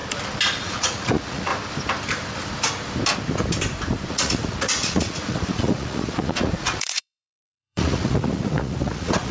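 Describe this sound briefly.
Wind buffeting the microphone, with frequent short metallic clinks and knocks of gas cylinders being handled in their racks.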